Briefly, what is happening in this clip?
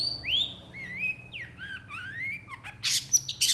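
Long-tailed shrike (cendet) singing.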